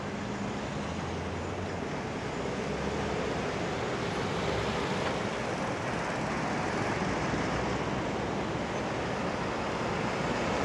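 Heavy diesel lorries pulling past in slow traffic, their engines humming low over steady road noise; a second lorry passes near the end.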